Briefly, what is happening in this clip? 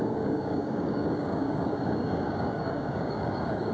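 Loaded coal train rolling by: steel wheels of the heavy hopper cars running on the rails and BNSF diesel locomotives working, a steady continuous rumble.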